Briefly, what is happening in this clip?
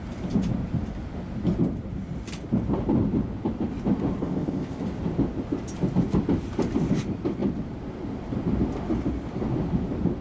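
Interior running noise of an N700-series Shinkansen train heard through the passenger-cabin window: a low, uneven rumble from the wheels and body, with a few sharp clacks from the track, as the train runs slowly into a station.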